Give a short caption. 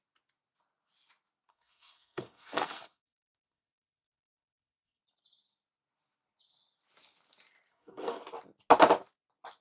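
Sheets of kraft card being handled and clipped together with binder clips.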